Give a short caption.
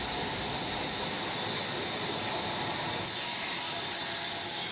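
Large sawmill band saw running steadily with a loud hiss as its blade cuts through a teak log.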